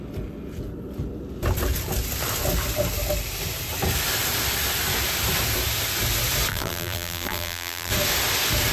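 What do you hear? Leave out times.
Ground pork sizzling in a cast iron skillet as it is stirred and broken up with a wooden spoon and spatula, with scrapes and clicks against the pan.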